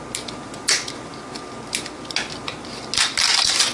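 Sharp clicks and rattles of a small plastic spool of solder being handled and picked at to get it open. Single clicks come about a second apart, then a quick run of louder clicks near the end.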